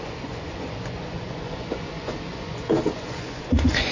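Foam packing blocks being handled and slid along a metal microphone boom arm during unboxing: mostly faint rustling handling noise, with one sharp click about three seconds in and a dull knock just before the end.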